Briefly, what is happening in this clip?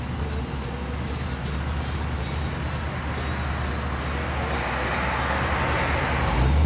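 Classic Chevrolet two-door wagon's engine and exhaust rumbling as it rolls out at low speed.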